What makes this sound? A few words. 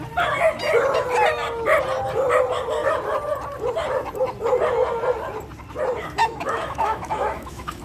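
chickens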